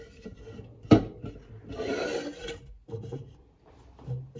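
Aluminium energy drink can handled on a stone countertop: a sharp tap about a second in, then rasping scrapes, about two seconds in and again near the end, as it is slid across the counter.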